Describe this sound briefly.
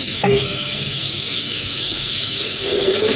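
Gas stove burner hissing steadily under an iron tawa.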